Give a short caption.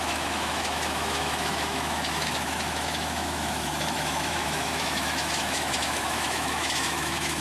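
Bobcat E26 mini excavator's diesel engine running steadily while the boom, arm and bucket are worked on the hydraulics.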